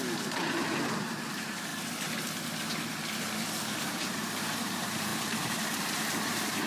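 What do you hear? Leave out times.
Tractor engine running steadily while mowing through tall grass.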